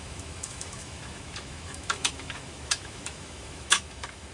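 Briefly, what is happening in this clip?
Scattered sharp clicks and knocks at irregular intervals, from hard pangie (keluak) seed shells being cracked and picked at on a homemade metal jig.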